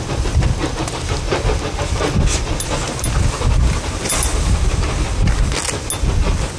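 Two QJ 2-10-2 steam locomotives working hard upgrade, their exhaust beats heard from far off as a low, uneven chuffing.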